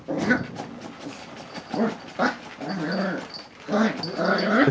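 A puppy making small growls and whines as it plays at an old hand bellows, with light knocks and scuffs of paws and the bellows on the floor. The growling is loudest near the end.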